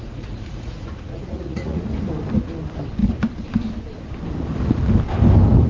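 Vervet monkeys climbing on branches close by, with scattered light knocks and a louder rustle near the end, and faint voices in the background.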